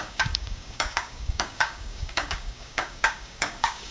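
Ping-pong ball clicking off the paddles and the table in a rally: a quick, uneven run of sharp taps, about three a second.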